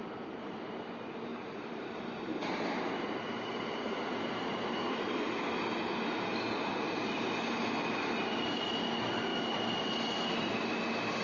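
New York City subway R train pulling into an underground station, its rumble growing steadily louder as it approaches and brakes. High wheel squeal rings over the middle and later part, with a low hum coming in near the end as the cars slow alongside the platform.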